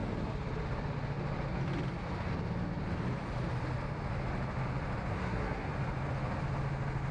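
Honda GX270 single-cylinder four-stroke engine of a SodiKart RT10 rental go-kart idling steadily, heard close up from the kart, with an even pitch.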